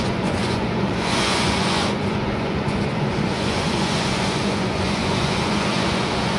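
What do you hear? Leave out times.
Steady background hum and hiss, like a running air conditioner or fan.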